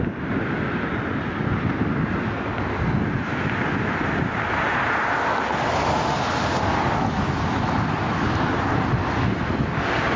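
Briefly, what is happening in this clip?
Distant intermodal freight train rumbling along the far riverbank, with wind buffeting the microphone.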